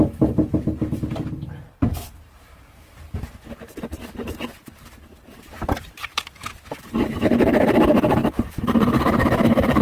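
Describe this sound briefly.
Steel hand rasp being worked along the edge of an oak handle blank.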